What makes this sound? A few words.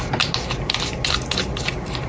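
nail art tools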